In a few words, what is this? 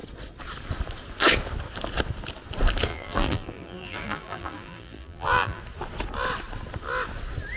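footsteps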